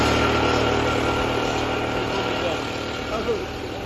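A motor vehicle engine running steadily with a low hum. It comes in suddenly just after the start and slowly fades.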